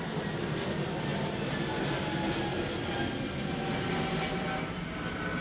Sound effects > Vehicles
Airplane fly-over from a residential home near the airport.